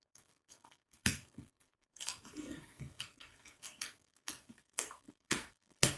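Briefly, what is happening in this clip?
K'nex plastic rods and connectors clicking as they are snapped together by hand.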